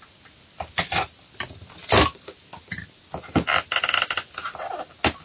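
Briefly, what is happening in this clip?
Paper crafting at a table: sheets of paper rustling and being handled, with scattered sharp clicks and taps of an awl, a plastic piercing guide and a metal binder clip.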